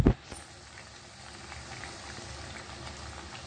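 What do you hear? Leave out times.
Mathri dough discs deep-frying in hot oil in a steel kadai: a steady bubbling sizzle with faint crackles.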